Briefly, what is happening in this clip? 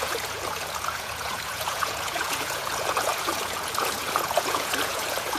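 Fast river current running high, swirling and gurgling along the bank with small irregular splashes.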